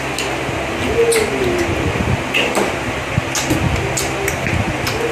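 Close-up eating sounds: people chewing and smacking their lips as they eat with their hands, heard as a scatter of small wet clicks. A brief falling tone comes twice, about a second in and near the end.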